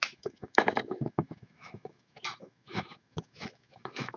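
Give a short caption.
Handling noises.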